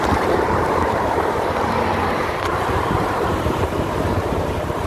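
Wind buffeting a phone microphone on a moving bicycle, a steady, uneven rumble mixed with road noise.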